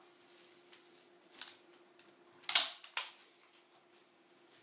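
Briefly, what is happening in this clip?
Hand-held Rapid staple gun firing staples into wooden canvas stretcher bars as the canvas is pulled taut.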